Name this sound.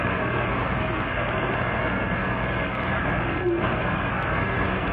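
electrical hum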